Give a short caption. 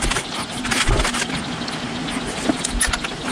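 Scattered small metallic clicks and clinks, with a couple of dull knocks, from hands refitting the spark plugs and plug leads on a 1978 Johnson 9.9 outboard's two-cylinder powerhead.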